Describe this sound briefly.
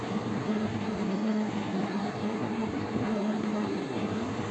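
Steady hum of electric commuter trains standing at the station platforms, over the even background noise of a large station hall.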